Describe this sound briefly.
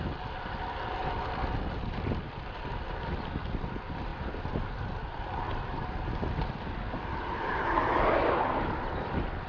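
Wind rushing over the microphone of an action camera on a moving road bike, with tyre noise on asphalt.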